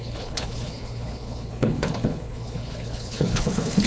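Light knocks and clicks from handling a food dehydrator and its trays: a few separate knocks, then a quick cluster near the end, over a steady low hum.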